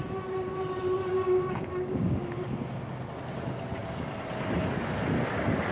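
A horn sounds on one steady pitch for about two seconds, starting suddenly, with a fainter tone after it. Traffic noise then grows louder toward the end as trucks come near.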